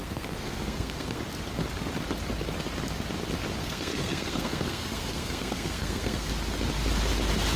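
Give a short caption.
Heavy typhoon rain falling steadily onto floodwater.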